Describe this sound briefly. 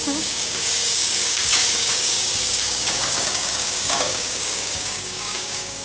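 Strips of red and green bell pepper sizzling in a frying pan, stirred with a silicone spatula; a steady frying hiss with a few faint strokes of the spatula.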